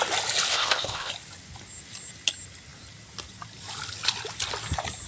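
Shallow muddy water sloshing and splashing as hands grope through it for fish, with scattered small clicks and rustles.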